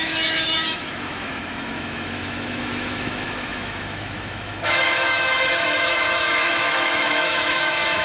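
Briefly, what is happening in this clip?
Vehicle horns honking in several short blasts.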